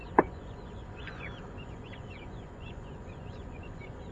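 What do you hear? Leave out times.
Young guinea fowl keets peeping, a steady scatter of short, high chirps that drop in pitch.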